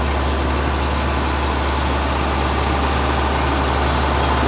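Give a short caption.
John Deere 6600 combine's engine running steadily, freshly started.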